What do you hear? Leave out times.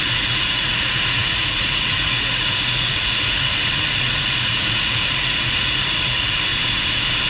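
Bell 430 helicopter's twin turboshaft engines and rotor running steadily: a high turbine whine over a low hum and a hiss of rushing air.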